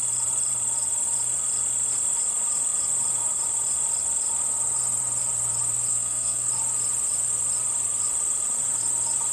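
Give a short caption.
Insect chorus: a steady, high-pitched trill.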